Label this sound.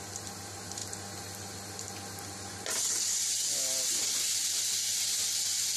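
frying pan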